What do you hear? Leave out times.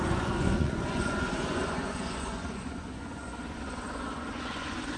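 Helicopter circling overhead: a steady rotor and engine drone that slowly swells and fades.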